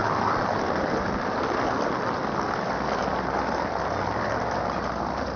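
Wheeled suitcases rolling over brick pavement, a steady noisy rumble.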